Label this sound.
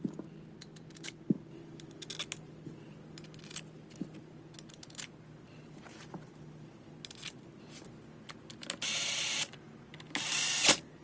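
cordless drill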